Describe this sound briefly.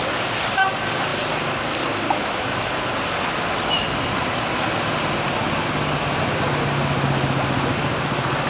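Steady rush of river water and wind on the microphone.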